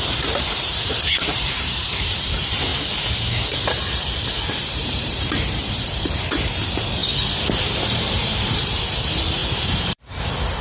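Small campfire of damp split sticks crackling, with several sharp pops scattered over a steady background hiss. The sound drops out completely for a moment about ten seconds in.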